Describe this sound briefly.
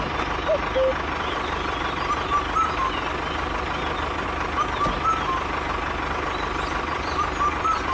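Steady engine running noise, like a tractor idling.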